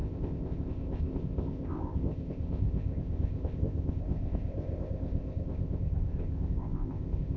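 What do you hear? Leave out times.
Ichibata Electric Railway train running, heard from inside the carriage: a steady low rumble of wheels on the rails.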